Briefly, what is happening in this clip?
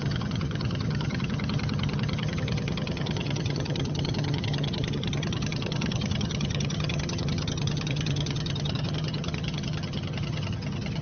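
1968 Harley-Davidson Shovelhead V-twin engine idling steadily.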